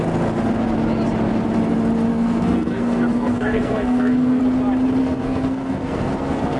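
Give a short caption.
Porsche 930 Turbo's air-cooled turbocharged flat-six heard from inside the cabin under load at track speed.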